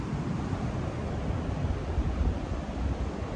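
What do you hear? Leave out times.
Sea surf washing over a rocky shore, a steady rushing hiss.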